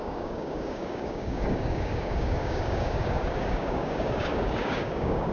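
Wind buffeting the microphone over the wash of choppy sea waves, with two short rushes of noise near the end.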